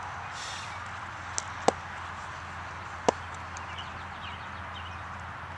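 Two sharp knocks of a cricket ball, about a second and a half apart, over steady background noise; short bird-like chirps follow briefly.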